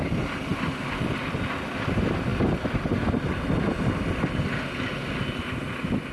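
Diesel engine of a ČD class 841 (Stadler RegioShuttle RS1) railcar running as it rolls slowly in to stop at the platform, with wind buffeting the microphone.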